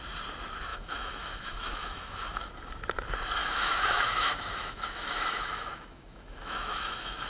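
Snowboard sliding and scraping over snow, a hiss that swells and eases, loudest about three and a half seconds in, with a short lull a little before the end.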